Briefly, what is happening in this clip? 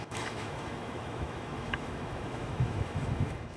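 Scattered light knocks and scrapes from a raccoon clawing at the lids of plastic wheeled garbage carts.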